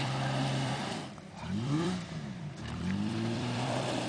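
Toyota Tacoma pickup's engine revving hard under load as the truck strains in a rut of loose gravel: held high for about two seconds, dropping, a quick rev up and down, then held high again until it drops near the end.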